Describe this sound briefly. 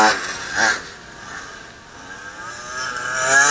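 Quarter-scale radio-controlled Formula 1 cars running past at speed, their motors giving a high, buzzing, pitched note.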